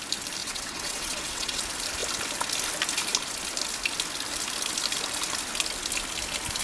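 Steady rushing of floodwater running off fields into ditches, scattered with many short drip-like ticks.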